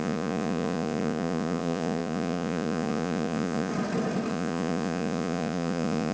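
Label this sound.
motorcycle engine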